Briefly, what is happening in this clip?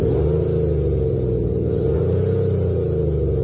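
Mercedes-Benz E450 coupe revved while standing still, its exhaust note boosted by an aftermarket JUST active sound generator (a 'virtual exhaust'). The note rises and falls in several quick rev blips, and its character switches abruptly a few times.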